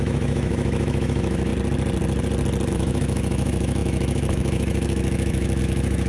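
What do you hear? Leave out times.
Ducati Panigale V4's 90-degree V4 engine idling steadily through an FM Project aftermarket exhaust.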